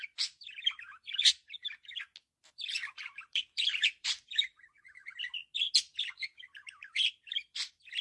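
Budgerigar warbling close up: a fast chatter of short chirps and clicks, with a brief pause about two and a half seconds in.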